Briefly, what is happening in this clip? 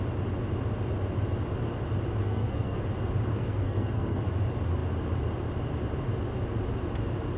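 Steady noise inside a car cabin driving slowly through snow: engine and tyres, with the heater fan blowing on full defrost.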